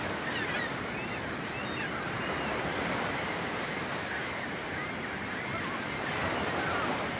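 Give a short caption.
Steady, quiet outdoor hiss of wind and distant surf, with scattered faint high chirps.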